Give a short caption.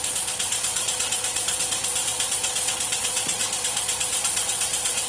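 Small model steam engine running steadily, belt-driving a small DC dynamo that is charging a phone.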